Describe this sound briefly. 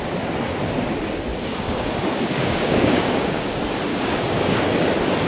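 Ocean surf ambience.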